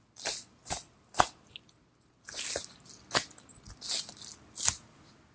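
Butcher's knife cutting away a flap of membrane and fat from a block of Kuroge Wagyu kame-no-ko (part of the beef knuckle), in about seven short sharp strokes, some drawn out. The sharpest stroke comes about a second in.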